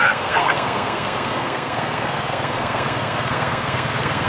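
Baby long-tailed macaque giving a few short, high crying calls in the first second, the cry of an infant calling for its mother. A steady background rumble runs under it.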